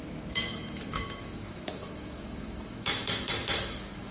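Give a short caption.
A metal whisk and a wire mesh sieve knocking against a glass mixing bowl: a few light clinks.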